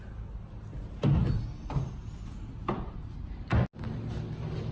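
Four knocking thumps of footsteps on a bus's new AdvanTech plywood subfloor, the first and last the heaviest. The sound cuts off suddenly just after the last one.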